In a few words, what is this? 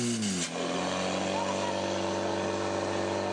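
fire pump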